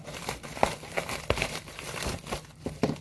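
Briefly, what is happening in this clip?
Plastic bubble mailer crinkling and crackling as it is cut and pulled open by hand.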